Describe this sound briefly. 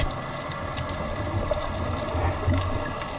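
Scuba diver breathing through a regulator underwater.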